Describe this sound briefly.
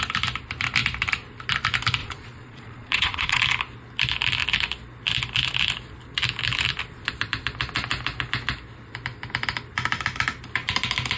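Typing on a custom mechanical keyboard built with stock Gateron Cream Soda switches, GMK Devoted keycaps, TX stabilizers and a top-mounted POM plate, with paper-towel and force-break mods.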